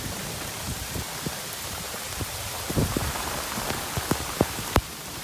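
Heavy rain pouring down onto a lake and the surrounding campsite: a steady hiss, with scattered sharp taps of drops striking close by.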